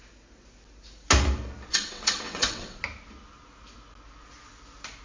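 A gas stove burner being lit under a frying pan: a thump about a second in, then three or four sharp ignition clicks about a third of a second apart, which stop once the burner catches.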